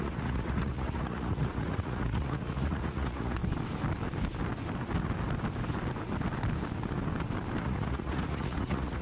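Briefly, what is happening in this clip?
ZCU-20 diesel-electric locomotive running under way, heard from beside its long hood: engine, wheels on the rails and heavy wind on the microphone in one steady noise.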